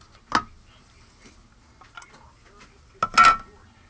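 Trading card pack and plastic card case handled on a tabletop: a sharp click about half a second in, then a louder clatter a little after three seconds with a brief ring.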